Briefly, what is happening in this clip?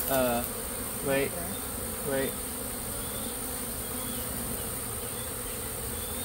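Honey bee swarm buzzing steadily in the air around the clustered bees, a low continuous hum.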